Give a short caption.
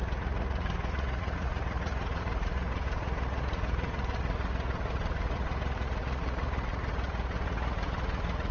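Farm tractor engine running steadily as the tractor drives along, heard close up from on board.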